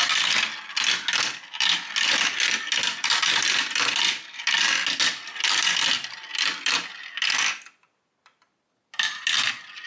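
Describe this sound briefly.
Glass marbles clicking and rattling down the plastic tubes, chutes and curved tracks of a Galt Marble Run, in runs of many quick clicks.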